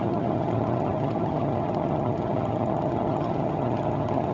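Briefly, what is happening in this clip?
A motor vehicle driving at a steady speed: an even engine hum with road noise, unchanging throughout.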